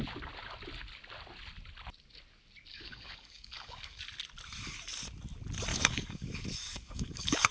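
Wind rumbling on the microphone, with splashing and squelching in shallow water and wet mud. A few sharp knocks come near the end.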